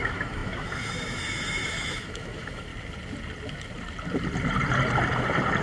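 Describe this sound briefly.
Scuba regulator breathing underwater.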